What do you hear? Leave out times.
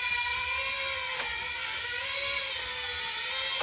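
Electric coaxial copter's two counter-rotating rotors running in flight: a steady hum with overtones whose pitch wavers slightly as the throttle changes.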